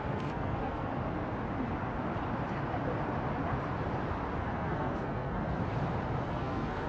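Steady, even background rumble and hiss with no distinct events.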